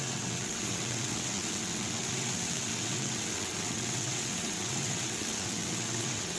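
Engines of a fast passenger boat running steadily at cruising speed: a low, even drone with a strong hum, over a steady rushing noise.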